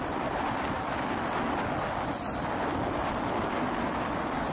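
Steady wind buffeting the microphone over breaking surf.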